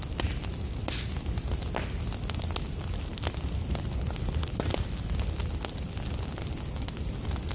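Wood fire in a fireplace crackling: a few scattered sharp pops over a low steady background, the loudest pop about one and a half seconds in.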